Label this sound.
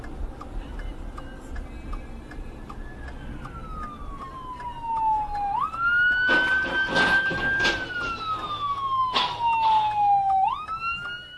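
police siren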